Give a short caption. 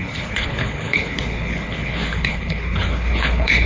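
Scissors snipping through a baked pizza's crust.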